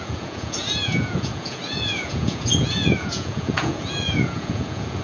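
A cat mewing again and again, short high calls that rise and fall, about one a second. Under them, the rustle and knock of a cardboard box and papers being handled.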